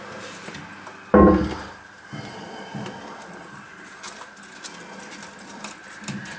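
Porcelain toilet set down over its closet bolts onto the tile floor: one heavy knock with a short ringing decay about one and a half seconds in, then light clicks and taps of small parts.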